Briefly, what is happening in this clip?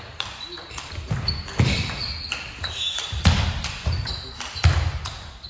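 Table tennis rally: the ball clicks sharply off the rackets and table again and again, with heavy thuds of footwork and short shoe squeaks on the sports hall floor.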